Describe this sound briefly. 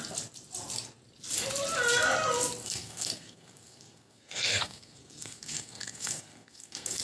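Spoon stirring and scooping watery fermented rice (basi pakhal) in a steel bowl.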